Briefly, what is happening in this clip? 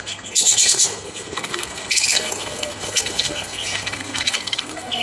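Pet budgerigars and cockatiels chirping and chattering, with bursts of wing flapping as birds fly on and off a perch.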